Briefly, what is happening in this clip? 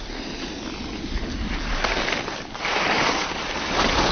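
Skis scraping over chopped-up piste snow in swells that come and go turn by turn, with gusts of wind buffeting the microphone.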